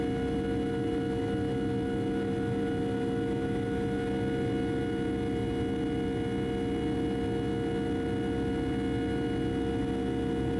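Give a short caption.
Boeing 757-300 jet engines heard from inside the cabin during the climb after takeoff: a steady, even drone with a constant whine of several tones over a low rumble.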